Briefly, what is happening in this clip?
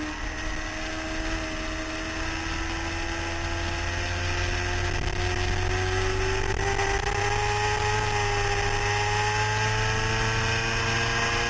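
Motorcycle engine at speed on a race track, heard onboard over a steady rush of wind.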